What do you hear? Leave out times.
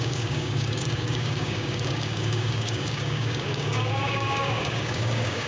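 A metal spoon stirring thick firni in a steel pot, with a few light clicks against the pot, over a steady low hum.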